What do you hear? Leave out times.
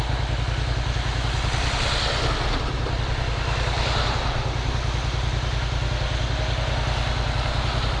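Motorcycle engine idling while stopped, under a heavy steady rumble of wind buffeting the helmet-mounted microphone. A few louder swells of noise rise and fade along the way.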